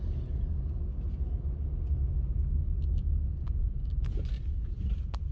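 Car driving, heard from the cabin: a steady low rumble of engine and road noise, with a few light clicks about halfway through.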